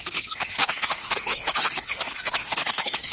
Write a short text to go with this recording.
Workers cut concrete floor into sections.